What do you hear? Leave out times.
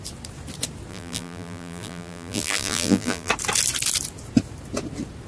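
A few light ticks of cotton macrame cord being handled.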